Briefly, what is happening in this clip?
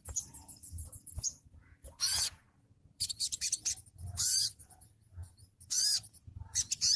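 Sunbird (sogon) calling.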